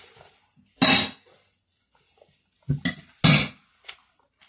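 Eating utensils knocking against plates in a few sharp, separate clinks, the loudest about a second in and about three and a half seconds in.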